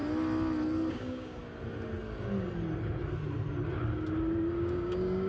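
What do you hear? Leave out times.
McLaren P1's twin-turbo V8 heard from inside the cabin at full throttle on track, its note climbing again and again with sudden drops at each upshift.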